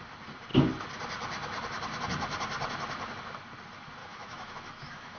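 Pencil-top eraser rubbing faintly over drawing paper, erasing sketch lines. A soft tap comes about a second in, and the rubbing fades out in the second half.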